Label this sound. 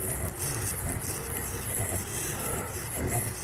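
sharpening stone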